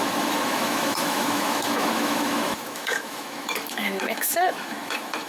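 Metal spoon clinking and scraping against a glass mason jar while stirring oats, almond milk and maple syrup: a few light taps at first, then quicker clinks near the end.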